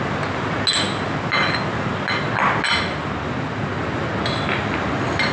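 Ceramic bowls clinking as they are moved around and set down on a stone countertop: about eight short, sharp clinks with a brief ringing, the loudest about half a second in and near the end.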